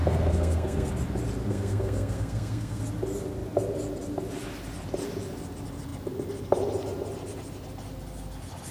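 Marker pen writing on a whiteboard, stroke after stroke, with sharp taps about three and a half and six and a half seconds in.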